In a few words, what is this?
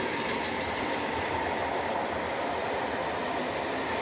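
freight train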